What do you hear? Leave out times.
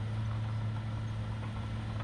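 Diesel engine of a small Shantui crawler bulldozer running steadily.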